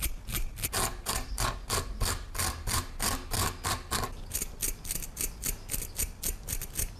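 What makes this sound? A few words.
brush scrubbing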